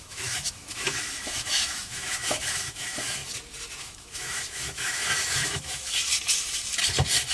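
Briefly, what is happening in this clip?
A paint brush scrubbing wax-oil underseal onto a car's metal underbody, making irregular rubbing brush strokes.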